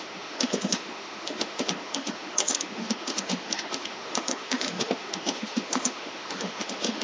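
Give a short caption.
Typing on a computer keyboard: irregular runs of quick keystroke clicks with short pauses between words.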